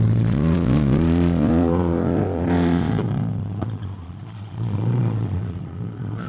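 Stunt motorcycle engine revving hard, its pitch swinging up and down as the rider works the throttle through a wheelie. It eases off about three and a half seconds in, then picks up again.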